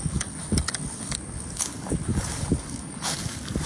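Footsteps walking through clover and grass: irregular soft steps with rustling of the plants.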